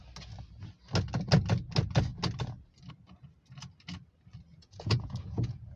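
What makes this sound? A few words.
car keys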